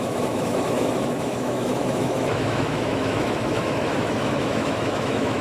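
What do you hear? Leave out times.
Krone self-unloading forage wagon discharging fresh-cut grass: a loud, steady mechanical rattle and whir from its conveyor and discharge rollers, with a low drone underneath. The sound shifts slightly a few times.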